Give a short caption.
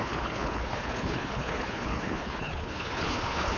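Steady rush of sea water around a kayak on calm water, with light wind on the microphone.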